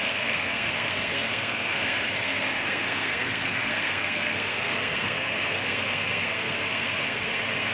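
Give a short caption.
Toyota Sequoia's 4.7-litre V8 idling steadily, with a few light clicks.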